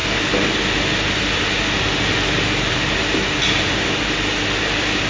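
Steady background hiss and low hum of room tone, with a faint click about three and a half seconds in.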